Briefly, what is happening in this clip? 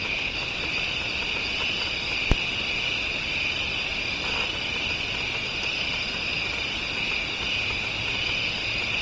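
A steady, high-pitched chorus of night insects trilling without a break.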